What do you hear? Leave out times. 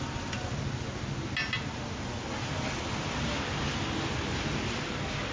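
Beef burger patty and buns sizzling on a flat-top steel griddle.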